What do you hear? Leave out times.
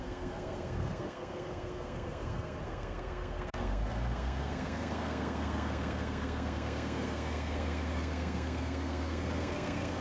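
TransPennine Express Class 185 diesel multiple unit pulling away from the platform. Its underfloor diesel engines idle.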